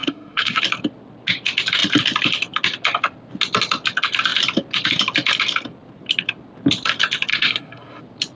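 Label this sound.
keyboard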